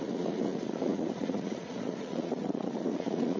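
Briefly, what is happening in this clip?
Steady, uneven rushing noise of wind over the microphone while riding along a road.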